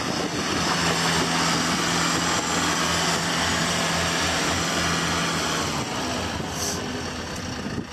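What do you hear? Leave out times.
John Deere 4600 compact tractor's diesel engine running as the tractor is driven about on gravel.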